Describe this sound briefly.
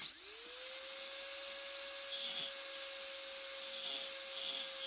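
Motor-driven power engraver running as its graver cuts into a coin.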